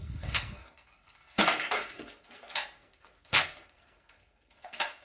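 Foam darts from a toy blaster hitting drinks cans and plastic cups, about five sharp clatters spread over the few seconds, one of them knocking a can off its stack.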